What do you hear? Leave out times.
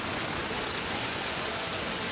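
A large fireworks display going off without pause, its many bursts blending into a loud, steady crackle.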